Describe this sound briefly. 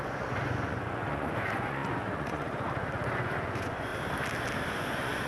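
Motorcycle engine running steadily while riding in city traffic, mixed with a steady rush of wind and road noise.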